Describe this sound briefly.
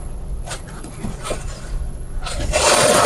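Freshly sharpened chef's knife slicing through sheets of paper to test its edge.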